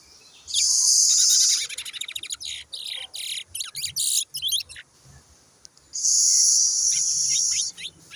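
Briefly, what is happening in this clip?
Caged towa-towa (chestnut-bellied seed finch) singing: runs of quick, sharp chirping notes.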